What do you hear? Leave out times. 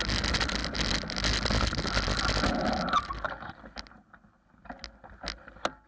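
Loud wind rush and road rumble on a bicycle-mounted camera's microphone while riding at speed.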